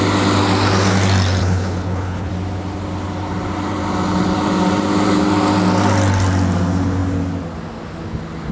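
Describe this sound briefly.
A column of WWII-era military trucks and jeeps driving past one after another. Each engine swells and fades as it goes by over a continuous low engine drone and tyre noise.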